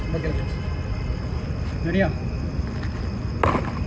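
Cricket bat striking a ball once, a single sharp crack near the end, with faint voices in the background.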